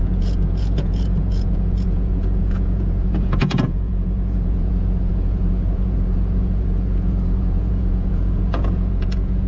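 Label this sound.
ratchet wrench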